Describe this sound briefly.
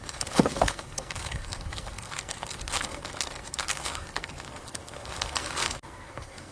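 Hand strokes of a tool scraping and rubbing a weathered teak deck grating, cleaning grime and mould off the old wood.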